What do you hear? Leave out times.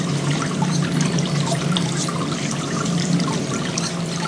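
Water trickling and splashing in a small garden bird fountain while a Townsend's Warbler bathes in it, flicking spray with its wings.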